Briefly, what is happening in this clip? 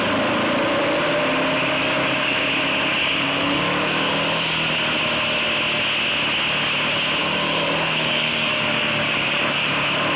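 Motorcycle engine heard from the rider's onboard camera.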